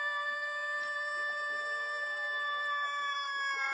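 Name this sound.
rooster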